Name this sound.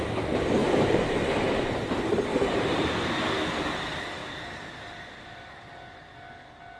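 crossing bell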